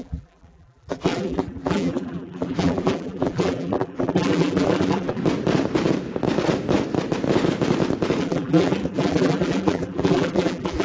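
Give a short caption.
Nine Pyrofactory Uzi firework batteries firing together. A few single pops come first.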